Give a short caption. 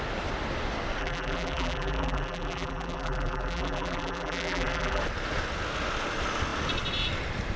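Motorcycle riding in city traffic: steady wind rush on the microphone over the engine and the noise of surrounding vehicles.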